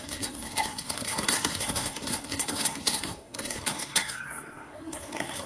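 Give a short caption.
Wire whisk beating yogurt in a glass bowl.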